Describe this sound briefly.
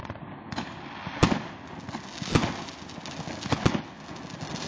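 Aerial fireworks bursting overhead.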